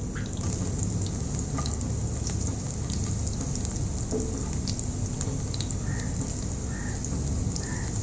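Sliced garlic frying in mustard oil in a non-stick pan: a steady sizzle with scattered small pops and crackles as a spatula stirs it.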